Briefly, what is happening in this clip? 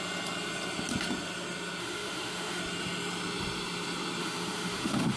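Steady background hiss and hum, with scattered light clicks and taps as the plastic housing parts of a Sonoff S20 smart plug are handled.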